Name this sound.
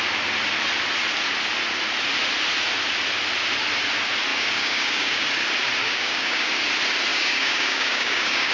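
rain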